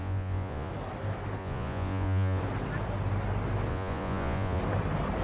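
Outboard engine of a center-console boat idling past at slow speed: a steady low hum over the wash of water along the hull, slowly getting louder, with a sharp click near the end.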